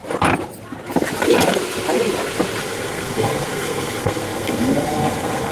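A few sharp clicks and knocks, then a hot air rework gun blowing a steady rush of air, with a steady hum joining near the end. It is heating the phone's memory and CPU chips to melt their solder so they can be lifted off the board.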